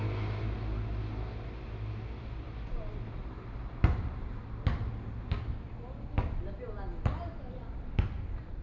鎮安宮, 頭城鎮竹安里 - In the temple plaza
In the temple plaza, Traffic Sound, Children are playing basketball
Sony PCM D50+ Soundman OKM II